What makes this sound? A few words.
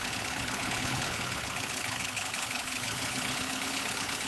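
car engine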